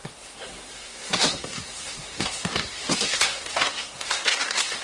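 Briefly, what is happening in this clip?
Irregular rustling, crinkling and light knocks of papers and small objects being handled and shuffled on a coffee table.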